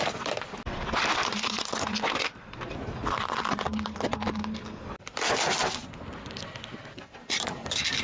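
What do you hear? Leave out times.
Hard plastic objects cracking, snapping and crunching as a car tyre rolls over them, in a string of short clips: a plastic hair dryer, a candy-filled clear plastic tube and a pair of sunglasses.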